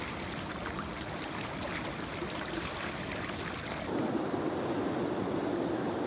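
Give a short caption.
Steady rush of water over shallow river rapids.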